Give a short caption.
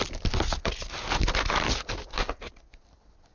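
Brown paper and cardboard packaging being torn and crumpled by hand, a run of crinkling rips.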